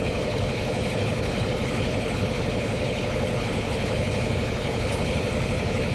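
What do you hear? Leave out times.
A motor running steadily with an even, unchanging hum.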